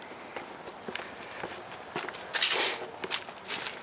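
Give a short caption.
Footsteps of a person walking over grass, stepping stones and gravel, irregular and uneven.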